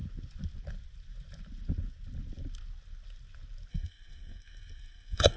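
Water churning and surging in shallow surf, heard underwater as a low, uneven rumble. A single sharp knock with a brief ring comes about five seconds in.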